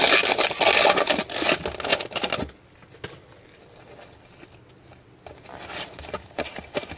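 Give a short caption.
A hockey card pack wrapper is torn open and crinkled in the hands.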